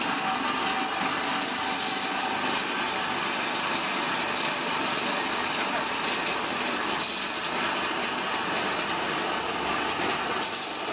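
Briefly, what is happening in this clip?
Small electric-motor-driven animal feed pellet machine running steadily while whole corn kernels are fed into it, a continuous mechanical whine and rumble, with a few short rattles.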